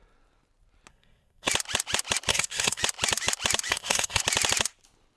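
Airsoft rifle firing one continuous full-auto burst of sharp clacking shots, about ten a second. It starts about one and a half seconds in, lasts a little over three seconds and cuts off abruptly.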